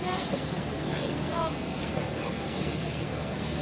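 Passenger ferry's engine droning steadily, with wind and the rush of water past the hull.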